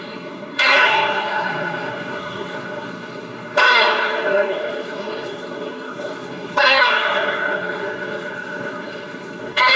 At the Parroquia De San Andrés in the evening. The sound of the hour bells.
international city sounds - topographic field recordings and social ambiences